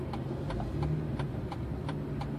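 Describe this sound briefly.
Road noise inside a car cruising on a concrete highway: a steady drone of tyres and engine, with the engine note shifting a little.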